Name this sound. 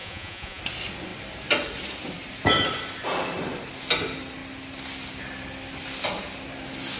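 hammer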